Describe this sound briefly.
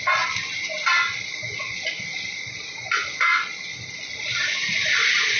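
Onions and freshly added ground spices sizzling in hot oil in an aluminium karahi, with a metal spatula clicking and scraping against the pan as it stirs.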